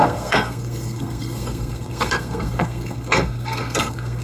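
Kitchen handling sounds: sharp clicks and knocks, two close together near the start and a few more spread out, as a paper towel of fried almonds is handled over the tagine. A steady low hum runs underneath.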